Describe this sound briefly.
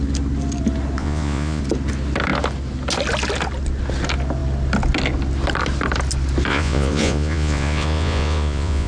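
Metal fishing pliers and tackle clicking and jingling in the hands.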